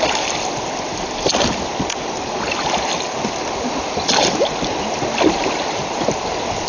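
Steady rush of river water around a drifting inflatable raft, with a few short sharp splashes and knocks, the loudest about four seconds in.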